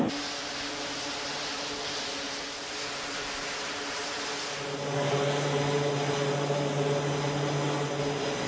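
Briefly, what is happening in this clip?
Jet aircraft engines running on a carrier deck.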